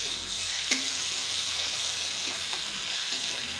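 Cauliflower and potato pieces sizzling steadily in mustard oil in a steel kadai while being stirred with a spatula, with a sharp tap of the spatula against the pan about half a second in and a fainter one later.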